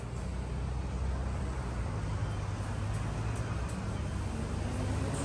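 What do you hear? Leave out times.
Road traffic on a nearby city street: a steady low engine rumble.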